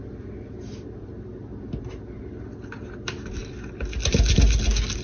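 Garlic cloves rolled under the palm inside a silicone tube garlic peeler on a cutting board, loosening their papery skins. The rough rubbing and rustling starts about three and a half seconds in.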